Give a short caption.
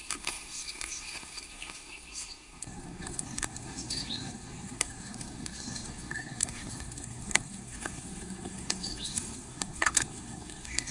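Open wood fire crackling and popping.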